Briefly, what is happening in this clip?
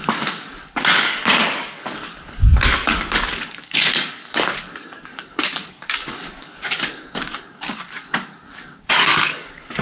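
Irregular rustling, scraping and knocking: handling noise from a camera being carried about.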